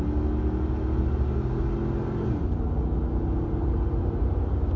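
Pickup truck driving, heard from inside the cab: a steady low rumble of engine and road noise, its pitch shifting about halfway through.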